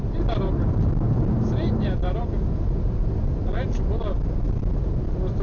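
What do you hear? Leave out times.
Steady loud road and wind rumble of a car at motorway speed, heard inside the cabin, with scattered small clicks and knocks.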